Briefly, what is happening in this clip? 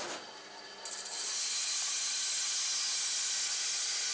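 A power tool cutting into a metal workpiece: long, loud stretches of harsh cutting noise.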